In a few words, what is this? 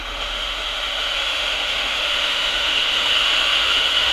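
cordless drill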